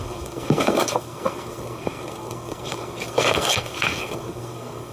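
Paper rustling as coupon flyers and a glossy booklet are handled and leafed through: a few short rustles about a second in, then a louder cluster of rustles and clicks a little past three seconds.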